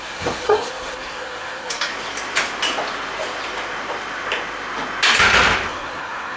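Small clicks and knocks at the front door's handle and lock, then the door shutting with a thud about five seconds in.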